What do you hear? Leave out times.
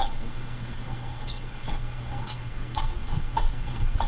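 Light clicks and ticks from a freshly rebuilt, lubed Honda Goldwing GL1500 rear brake master cylinder as its piston is pushed in and out by thumb to test the action.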